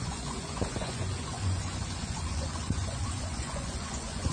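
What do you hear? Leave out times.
Water trickling and flowing steadily along a concrete drainage channel, with a few faint clicks.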